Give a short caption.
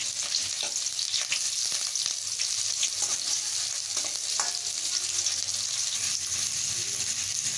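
Sliced onions sizzling in hot oil in a stainless steel kadai, a steady high hiss that starts as they go into the pan. Occasional short clicks and scrapes of stirring over it.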